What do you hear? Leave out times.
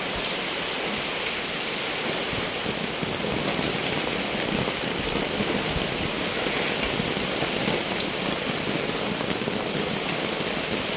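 Steady rain falling, with many individual drops striking close by.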